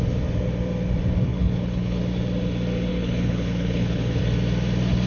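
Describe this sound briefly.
John Deere tractor's diesel engine running steadily while plowing.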